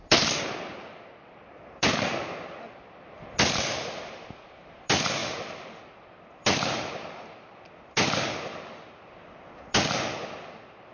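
Semi-automatic SKS rifle in 7.62x39 fired eight times at a steady pace, about one shot every second and a half, each report trailing off in an echo that fades over about a second.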